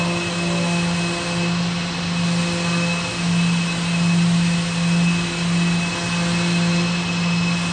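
Two Mirka AIROS electric orbital sanding heads on robot arms running against wooden bench slats. They make a steady motor hum and whine over a hiss, swelling gently in loudness as the pads move along the slats.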